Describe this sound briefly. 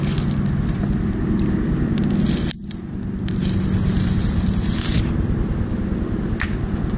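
Braided fishing line sawing through the adhesive behind plastic boat-emblem letters, in short scratchy, crackling strokes as the glue gives way.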